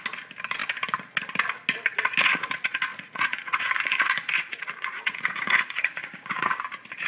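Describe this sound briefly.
Gravel crunching and rattling under a dog's paws and a rolling toy egg being pushed across a gravel driveway, in irregular spells of dense crackling with quieter gaps between.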